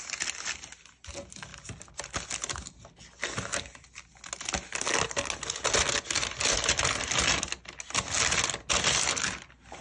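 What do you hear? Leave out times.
Paper rustling and crinkling as a white paper envelope and memo pads are handled and shuffled, with many sharp crackles.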